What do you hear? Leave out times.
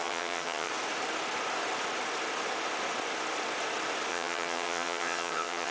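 Light single-engine propeller plane heard from inside the cockpit: the engine, throttled back for a power-off approach, runs steadily under the rush of airflow.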